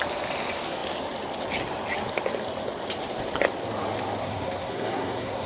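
Bacon, sausages and a vegetable hash sizzling in oil on a hot flat-top griddle: a steady frying hiss with scattered small pops and crackles.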